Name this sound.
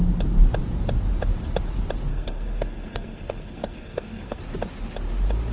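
turn signal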